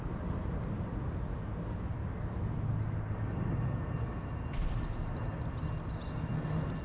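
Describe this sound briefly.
Outdoor city background noise: a steady low rumble with a few sharp clicks scattered through it.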